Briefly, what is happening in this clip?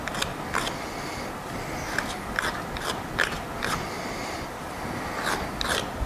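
Dozens of short, irregular clicks and scrapes from a small hand tool worked against the plastic die of a hand-lever watch-crystal press, trimming it down.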